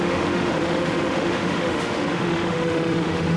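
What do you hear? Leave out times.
NAW trolleybus under way, heard from inside: a steady electric whine of several held tones over road and body noise.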